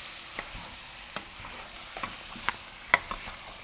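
Mutton pieces sizzling in hot oil in a steel pot as they are stirred with a wooden spoon, the meat searing just after going in. The spoon clacks against the pot now and then, loudest a little after three seconds in.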